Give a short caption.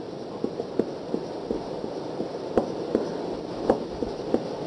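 Marker pen tapping dots onto a whiteboard.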